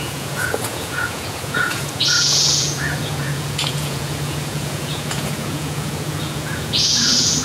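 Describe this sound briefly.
Outdoor woodland sounds with no owl hooting.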